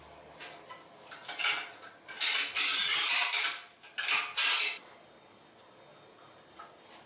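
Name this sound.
tile cutter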